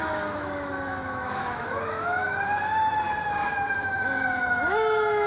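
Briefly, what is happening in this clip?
Fire engine sirens wailing in long slow glides, winding up and falling away over and over as the trucks pass.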